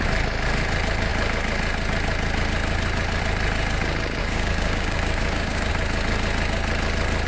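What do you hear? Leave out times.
Sailboat's inboard engine idling steadily, heard up close in the engine compartment.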